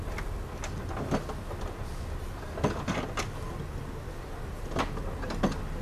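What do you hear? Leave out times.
HP Smart Tank 515 inkjet printer running a colour copy: irregular sharp mechanical clicks and ticks from its paper feed and carriage over a low hum.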